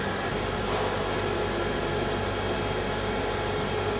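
Steady hum of background workshop machinery with a few constant tones, a deeper rumble joining about half a second in.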